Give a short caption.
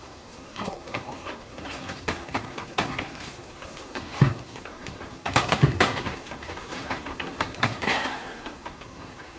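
Scattered light clicks and short scrapes with a few sharper knocks: metal parts handled and a steel pick working at the seals on a hydraulic tilt cylinder's rod gland, on a metal workbench.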